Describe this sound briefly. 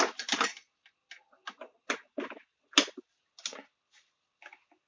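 Irregular handling clatter on a workbench: a string of short clicks, knocks and rustles with gaps between them, ending in one sharp, loud click.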